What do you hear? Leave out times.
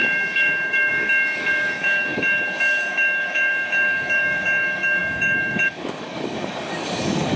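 Freight train of tank cars and covered hoppers rolling past close by, with steel wheel squeal and rail clatter.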